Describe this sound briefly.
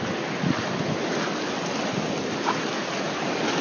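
Small waves washing up on a beach.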